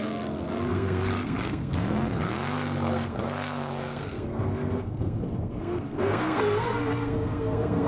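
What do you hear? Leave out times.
Off-road race buggy's engine revving hard again and again.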